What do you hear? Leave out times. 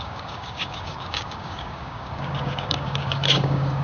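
Knife slicing a black mullet fillet off the backbone, with a few faint scrapes and clicks of the blade against bone and the wooden cutting board.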